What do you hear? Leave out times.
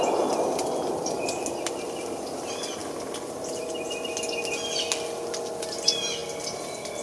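Small songbirds chirping over and over, short quick calls, above a steady low hum.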